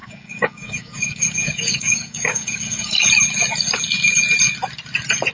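Small bells on a bullock's harness jingling rapidly and irregularly as the animal shifts in its yoke, starting about half a second in, with a few dull knocks of fired clay bricks being set onto the wooden cart.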